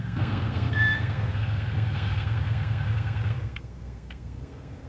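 Honda motorcycle's engine running steadily as the bike rides through a curve, loud for about three seconds. It then drops to a much quieter steady running, with two short clicks.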